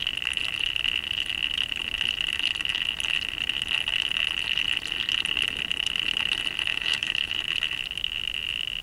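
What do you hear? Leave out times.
Steady high hiss from a trail camera's own recording circuit, with faint scattered clicks and scuffs of an animal moving right against the camera.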